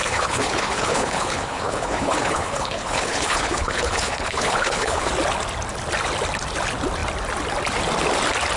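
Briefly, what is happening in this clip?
Running river water.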